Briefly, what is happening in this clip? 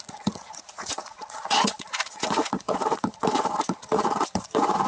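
Hand gluing-up work on wood veneer: a small rubber roller rolling over the epoxy-coated veneer and a glue brush dabbing, heard as irregular light taps and clicks.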